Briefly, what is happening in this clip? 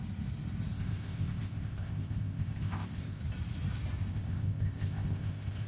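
Freight train of covered hoppers and tank cars rolling past: a steady low rumble of steel wheels on the rails, with scattered clicks and clanks.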